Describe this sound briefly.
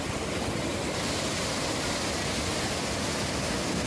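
Waterfall's steady rush of falling water.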